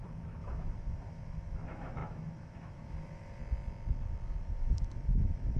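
Wind buffeting the microphone, with heavy low rumbling gusts growing stronger near the end, over a steady low background hum.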